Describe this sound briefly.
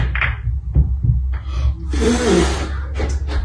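Pool balls on a pool table.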